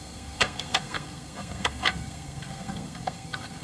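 Several light, irregular clicks and taps of a USB plug being handled and pushed into the USB-B socket of an Arduino Mega board.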